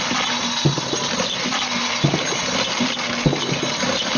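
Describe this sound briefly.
A machine's row of spring-loaded plungers working over brass cylinders, running with a steady, regular mechanical rhythm of repeated clacks.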